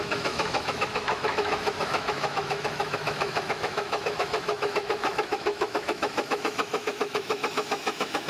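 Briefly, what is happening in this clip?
Miniature 15-inch-gauge steam locomotive approaching and running past with its train, its chuffing and wheel clatter growing louder into a rapid, even beat as it draws level.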